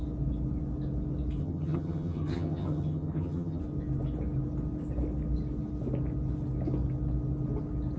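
A man gulping beer from a glass in long swallows: faint wet swallowing sounds and small clicks over a steady low hum.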